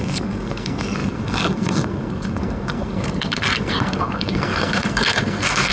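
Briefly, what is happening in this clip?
A sheet of paper rustling and scraping in scattered short strokes as it is passed around a magnetic levitating globe, with a faint steady hum underneath.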